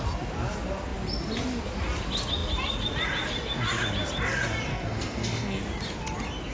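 Outdoor ambience of small birds chirping, with a quick run of high ticks about two seconds in, over faint distant voices.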